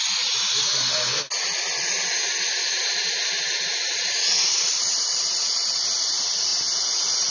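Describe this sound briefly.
Brazing torch flame hissing steadily against copper tubing at a filter drier, with nitrogen purging through the lines.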